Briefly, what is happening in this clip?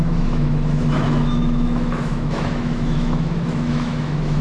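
Grocery store ambience: a steady low mechanical hum with scattered light knocks and clicks.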